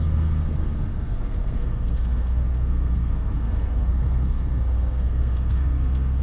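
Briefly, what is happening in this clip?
Steady engine and road rumble inside a moving ambulance's cab.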